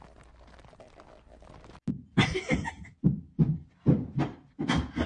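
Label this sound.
dog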